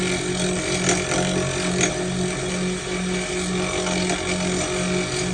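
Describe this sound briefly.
Turncrafter lathe motor running steadily.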